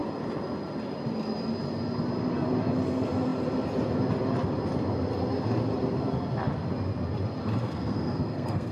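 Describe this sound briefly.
Schindler-built green city tram running slowly along street track and drawing toward a stop. The wheels and running gear rumble, over a low motor hum and a thin, high, steady squeal.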